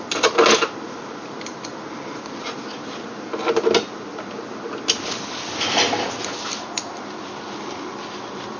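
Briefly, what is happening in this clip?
A hand screwdriver and screws working loosely into the plastic stand mount of an all-in-one PC's back cover. A few scattered clicks and knocks of tool and parts handling.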